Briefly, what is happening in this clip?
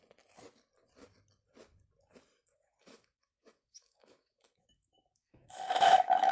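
A crunchy sandwich cookie with a chocolate filling is bitten into and chewed, with soft chewing clicks.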